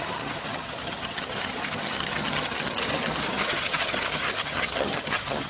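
Electric RC hydroplane with a brushless motor coming off the throttle: its whine drops in pitch at the start, then a hiss of water and spray from the hull, with a few splashes near the end as it slows and settles.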